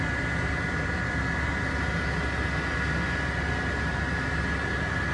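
Steady drone of a fishing trawler's running machinery: a low hum with a constant high-pitched whine over it.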